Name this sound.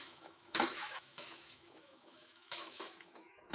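frying pan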